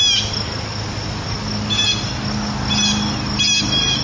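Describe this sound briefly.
Outdoor insect chorus: a steady, high, pulsing insect trill.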